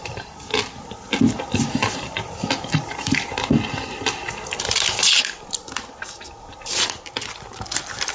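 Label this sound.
foil wrapper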